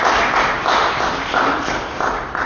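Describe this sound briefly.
Audience clapping.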